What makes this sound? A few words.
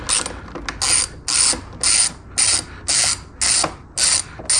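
ratchet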